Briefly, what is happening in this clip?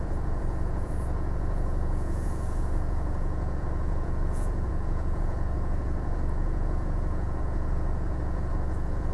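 Bus heard from inside the passenger saloon while driving: a steady low engine and road rumble.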